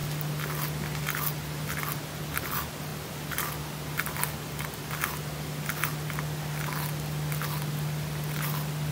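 Bearded dragon chewing a piece of star fruit: faint, irregular crunching bites, about one or two a second, over a steady low hum.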